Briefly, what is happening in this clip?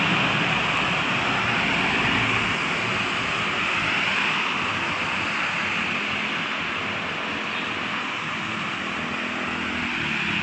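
Road traffic passing, a steady rush of vehicles.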